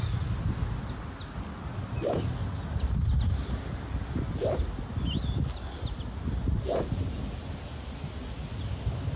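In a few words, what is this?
golf swing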